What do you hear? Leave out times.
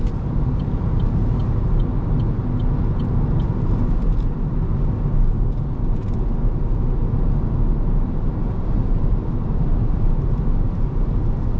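Steady low tyre and road rumble inside the cabin of an Opel Corsa-e electric hatchback driving at highway speed.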